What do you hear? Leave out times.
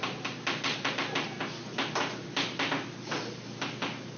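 Chalk on a chalkboard: an irregular run of quick taps and short scratches as lines are drawn on the board.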